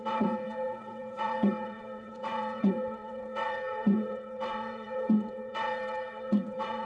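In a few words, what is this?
church bell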